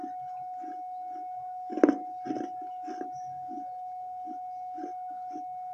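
Close-up mouth chewing of a thick baked-clay saucer: a soft grinding chew about twice a second, with a sharp crunch about two seconds in and a smaller one half a second later as a piece breaks between the teeth. A steady faint tone hums underneath.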